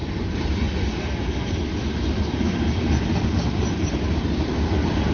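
Freight cars rolling past close by: a steady, loud rumble of steel wheels on the rails.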